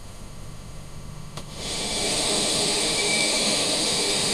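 Unitra Diora Śnieżnik R 502 radio just switched on: faint hum at first, then a small click about one and a half seconds in, after which its speaker gives a steady hiss of untuned FM noise with a thin high whistle.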